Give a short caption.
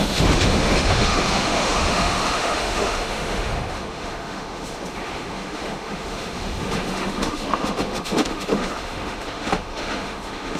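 Mountain bike rolling fast down a dirt and rock trail: the bike rattles over the bumps, with tyre and rushing-air noise.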